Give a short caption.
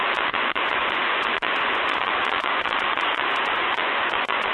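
Steady, even static hiss from the nest camera's audio feed, with no eagle calls.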